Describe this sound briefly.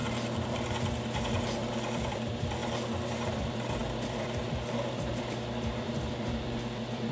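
Homemade concrete-bed metal lathe running, its drive humming steadily with a stack of even tones, while an indexable tool takes a light facing pass across a spinning steel workpiece.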